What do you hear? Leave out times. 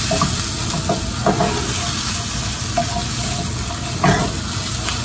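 Carrots, onion and tomato paste sizzling softly in a frying pan, with irregular scrapes and knocks of a spatula stirring them. The tomato paste is browning on the bottom of the pan.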